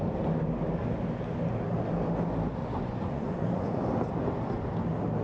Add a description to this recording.
Recording from Longboat Pass Bridge near the moveable span.